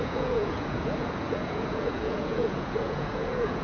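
Pigeons cooing: a continuous run of low, arching coos, about two or three a second, over a steady low background hum.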